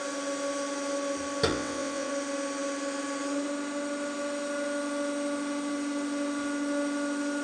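A 150-ton hydraulic press's pump humming steadily as the ram bears down on a wood auger drill bit, with a single sharp crack a little under one and a half seconds in. The bit is too soft to shatter and bends under the load instead.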